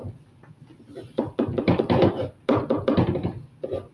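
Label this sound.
man's voice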